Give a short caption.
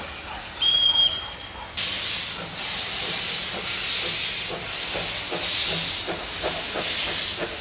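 Steam locomotive No. 705 passing close by, its steam hissing and growing louder.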